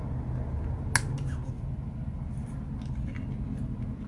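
A plastic pry card working in beside a glued Samsung Galaxy S9 Plus battery to loosen its adhesive: one sharp click about a second in, then a few faint ticks, over a low steady background hum.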